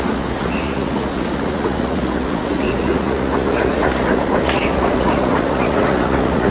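Open-air ambience: a steady low rumble that slowly grows louder, with a few faint short chirps or calls.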